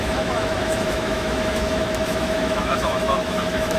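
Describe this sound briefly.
Cabin noise inside an Embraer 170 rolling down the runway after touchdown, spoilers raised: a loud, steady rumble from the wheels and the GE CF34 engines with a steady whine running under it.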